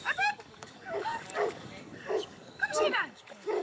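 Newfoundland dog whining and yipping in a series of short, high, falling calls.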